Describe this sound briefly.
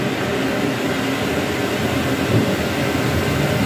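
Ground fountain firework (anar, flowerpot) spraying sparks with a loud, steady hiss.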